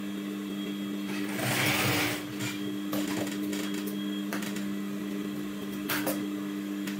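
Industrial lockstitch sewing machine with its motor humming steadily. About a second in comes a brief noisy burst lasting about a second, followed by a few light clicks.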